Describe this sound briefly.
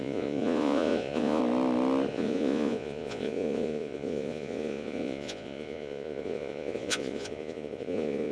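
Dirt bike engine revving up and down with constant throttle changes on a rough trail.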